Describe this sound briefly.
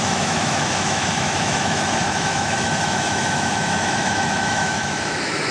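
Claas Lexion 760 TerraTrac combine harvester running under load while harvesting protein peas: a steady mix of engine and threshing machinery noise with a faint high whine.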